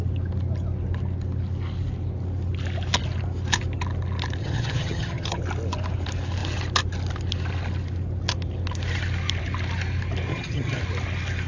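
Water sloshing over a steady low hum, with a few sharp clicks.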